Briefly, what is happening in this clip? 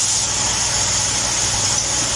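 Automatic plastic pants-hanger clip assembling machine and its conveyor belt running: a steady hiss over a low hum.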